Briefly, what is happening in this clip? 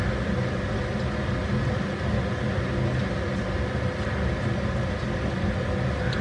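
A steady low mechanical hum of several fixed tones, with a few faint ticks.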